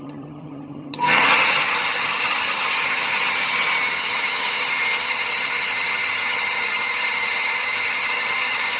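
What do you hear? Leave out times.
Magnetic-base drill boring into the steel column of a shop press.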